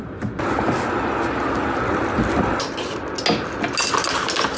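Spatula stirring thick batter in a glass bowl, a soft steady scraping, followed in the last second or two by a ring of metal measuring spoons jangling and clinking.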